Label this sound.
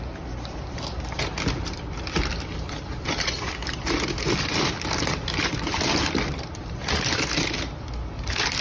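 tissue paper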